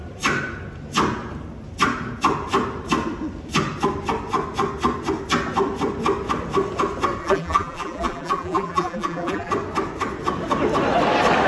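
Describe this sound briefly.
A crowd clapping in unison.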